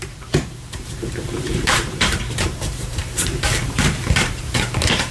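Tarot cards being pulled from the deck and laid down, making a string of irregular soft snaps and clicks.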